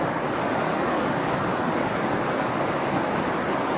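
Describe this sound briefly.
Shallow stream running over rocks: a steady rush of water.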